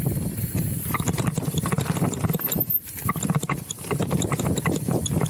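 Downhill mountain bike rolling fast down a rocky trail, its tyres crunching over stones and the bike rattling and clicking with every bump. The rumble drops briefly about two and a half seconds in.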